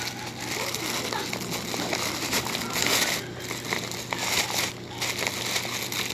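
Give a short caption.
Plastic bag crinkling and rustling continuously, with small crackles, as hands open it and rummage among the packaged goods inside.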